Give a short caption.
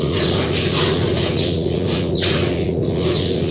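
Silicone spatula stirring sprouted-wheat flour and maida with a little water in a karahi, making soft, repeated scraping strokes. Birds chirp in the background.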